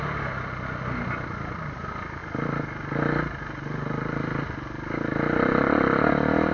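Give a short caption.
Dirt bike engine being ridden hard, its pitch repeatedly climbing as it revs out and falling as the throttle shuts.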